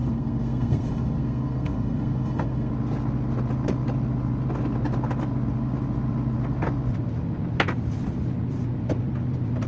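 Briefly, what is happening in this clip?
Steady low mechanical hum, with a few faint clicks and taps scattered through it.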